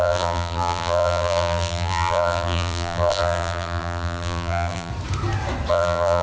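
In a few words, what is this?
animal calls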